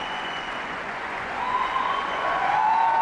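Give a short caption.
Concert audience applauding in a large auditorium, with shouts and cheers.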